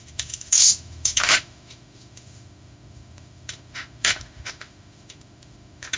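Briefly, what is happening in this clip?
Plastic hair claw clips clicking and clattering as they are handled and set into a container. The sound comes as scattered clicks and rustles in small clusters.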